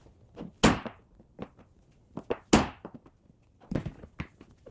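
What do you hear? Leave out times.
Hammer striking a wooden tapping block laid on a clamped oak tabletop, knocking the glued-up boards level.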